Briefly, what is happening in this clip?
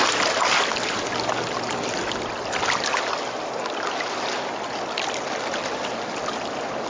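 Churning river water.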